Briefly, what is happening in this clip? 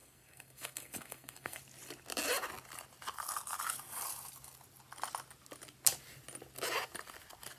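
Hands handling plastic slime containers and craft packaging: irregular crinkling and scraping rustles with a few sharp clicks.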